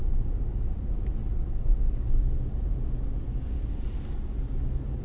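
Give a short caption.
Steady low rumble of a car moving slowly in heavy traffic, heard from inside the cabin, with a few faint clicks.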